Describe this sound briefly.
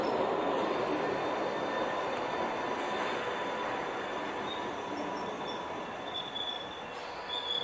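London Underground D Stock train pulling into a platform and braking to a stop, its running noise fading steadily, with thin high squeals over it as it slows.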